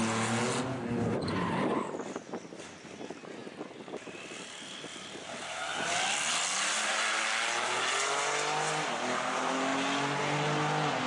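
Cadillac ATS-V twin-turbo V6 engines at a drag strip. First a car holds high revs in a burnout with its tyres squealing, then there is a quieter stretch. About five seconds in, the cars launch and accelerate hard, the engine note rising, dropping at each upshift and climbing again.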